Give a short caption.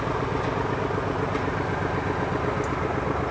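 Diesel locomotive engine running steadily at a constant speed, a deep, even mechanical drone.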